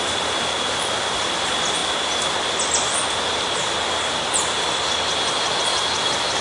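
Steady rainforest garden ambience: an even hiss with a constant high-pitched drone, and a few faint, short high chirps in the middle.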